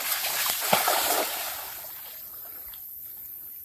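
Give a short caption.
A cast net thrown out over the water and landing.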